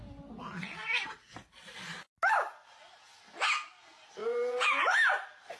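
Pet animal cries: two short sharp calls that bend in pitch, about a second apart, then a longer rising call near the end.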